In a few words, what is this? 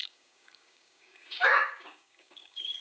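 dog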